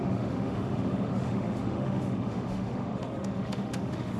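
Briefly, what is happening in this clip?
Steady low hum and noise of a supermarket produce section.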